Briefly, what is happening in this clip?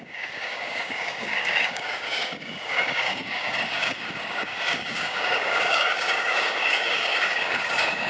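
Steam-hauled passenger train approaching and passing close by.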